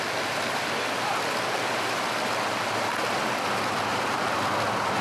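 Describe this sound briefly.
Creek water rushing over rocks in whitewater rapids.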